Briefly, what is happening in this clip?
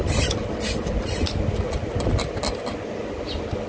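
Knives scraping and cutting through small tuna on wooden cutting boards: a run of short, irregular scraping strokes.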